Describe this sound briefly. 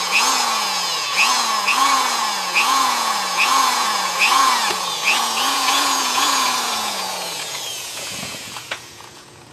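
Cordless drill boring a small pilot hole into the aluminium engine head casting of a Honda TMX Alpha 125.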